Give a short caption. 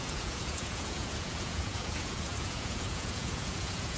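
Steady heavy rain falling.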